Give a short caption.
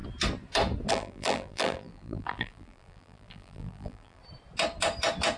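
Hand tools working on a pickup's front suspension.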